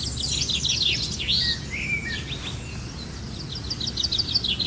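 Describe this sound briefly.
Several songbirds singing and calling, with repeated rapid trills and chirps.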